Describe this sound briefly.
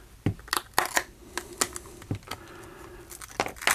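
Plastic pry tools clicking and scraping against a phone's frame and back cover, in a series of irregular short strokes.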